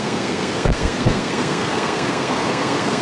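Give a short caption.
Steady rushing noise of wind and the cruise ship's churning wake.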